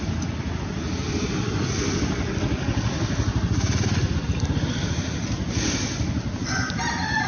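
A rooster crows once near the end, over a steady low rumble.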